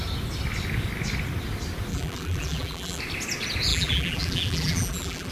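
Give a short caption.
Small songbirds chirping and twittering in many short calls and trills throughout, over a steady low background noise.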